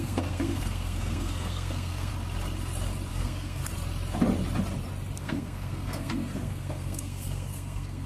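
Mahindra 575 DI tractor's four-cylinder diesel engine idling steadily, with a brief louder burst about four and a half seconds in.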